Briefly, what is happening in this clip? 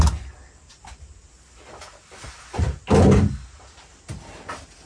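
Cardboard packaging being handled.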